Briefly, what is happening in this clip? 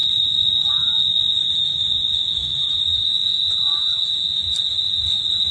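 A night insect's steady, high-pitched trill running without a break.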